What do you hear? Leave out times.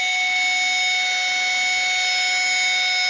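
Router mounted under a small router table, running at high speed with a steady high whine.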